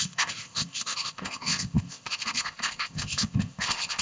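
Felt-tip marker writing on paper: faint, quick, short pen strokes, several a second, as words are hand-lettered.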